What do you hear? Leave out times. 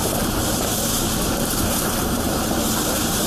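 Toei 5300 series electric train standing at a platform.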